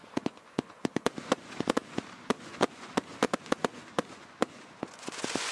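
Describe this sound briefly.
Pyro Crazy firework cake firing a rapid barrage: one sharp launch bang and burst after another, over a hiss.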